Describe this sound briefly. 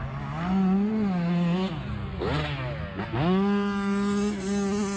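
Motocross dirt bike engines running on the track, the revs rising and falling.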